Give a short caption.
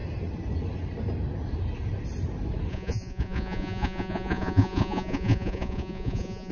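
Double-stack container cars of a CSX intermodal freight train rolling past close by: a steady rumble of steel wheels on rail, with clacking of the wheels over the track.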